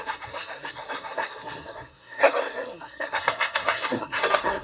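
Wooden spoon pressing and scraping blended tomato sauce through a plastic mesh strainer, making a run of quick, wet scraping strokes that get louder and busier about halfway through.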